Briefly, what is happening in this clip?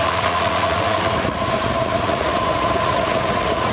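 Electric motors and propellers of an FPV multirotor in flight, a loud steady buzzing whine picked up by its onboard camera.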